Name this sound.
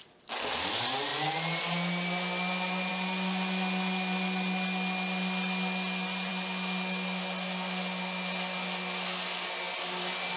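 orbital sander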